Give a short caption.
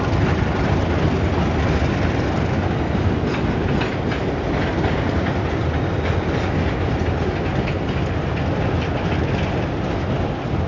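A tank-wagon freight train rolling out past the platform, its wheels clacking over the rail joints.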